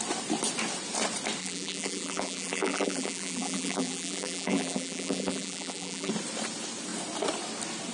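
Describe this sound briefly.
Small cardboard watch boxes being handled, opened and set down on a tiled floor.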